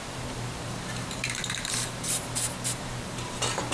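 Spray paint can being shaken: a run of quick sharp clicks from the mixing ball, then a few spaced clicks and another short rattle near the end, over a low steady hum.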